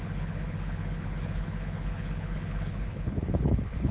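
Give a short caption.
A boat's engine running with a steady low hum, heard from inside the cabin.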